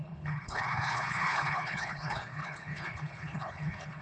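Audience applauding. It swells about half a second in and thins out toward the end.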